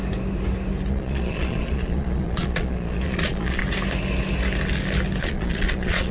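A small packaging bag holding drone propellers crinkling and crackling as it is handled and opened by hand, in scattered short crackles. A steady low hum runs underneath.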